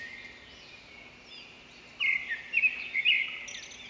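Songbirds chirping in a background ambience, faint at first, with a louder run of quick chirps from about two seconds in.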